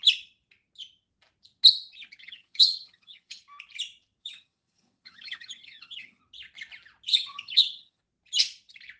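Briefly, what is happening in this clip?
Pet budgerigars chirping on and off in short, high twittering calls.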